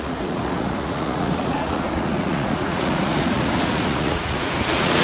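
Ocean surf breaking and washing around a person wading waist-deep, with water splashing close to the phone's microphone. A louder rush of breaking water builds near the end.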